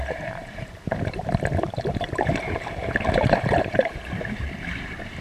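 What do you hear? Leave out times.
Seawater sloshing and gurgling in uneven swells around a camera held underwater, with a few short knocks.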